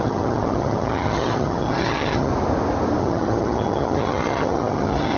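Yellow-tailed black cockatoo giving about five short, harsh calls in two groups, over a steady low rushing background.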